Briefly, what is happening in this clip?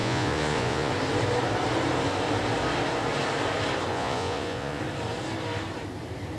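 A pack of dirt-track super late model race cars at racing speed, their V8 engines running hard with pitch rising and falling as they go through the corners.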